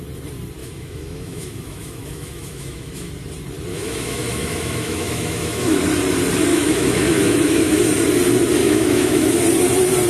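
A pack of motocross bikes racing, engines revving with wavering pitch: faint at first, growing louder about three and a half seconds in and loud from about five and a half seconds in as the bikes approach.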